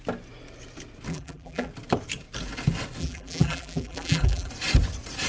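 Copper pipe end being scrubbed clean with an abrasive cleaning tool: scattered scrapes and clicks, then about three seconds of quick, dense scrubbing strokes. This is surface prep so the press fitting's O-ring seals without leaking. A sharp knock comes near the end.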